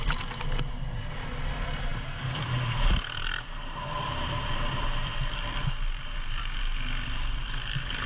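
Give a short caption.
Husqvarna motocross bike's engine running continuously under changing throttle while riding a dirt track, heard up close from the rider's seat.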